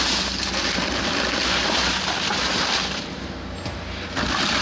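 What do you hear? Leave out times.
Hands digging through snow-covered trash in a dumpster.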